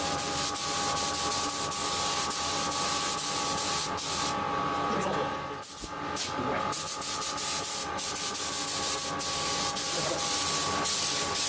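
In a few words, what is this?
spray gun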